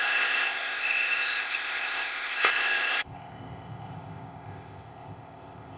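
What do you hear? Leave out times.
Power saws running in a wood shop.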